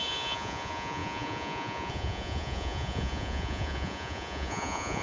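Road traffic and idling vehicles at an intersection, as a steady noisy hum. Wind buffets the microphone with a heavy low rumble from about two seconds in until near the end, and there is a brief high chirp near the start.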